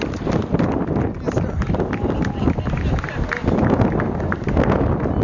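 Wind buffeting the camcorder microphone in uneven gusts, with faint voices of people nearby underneath.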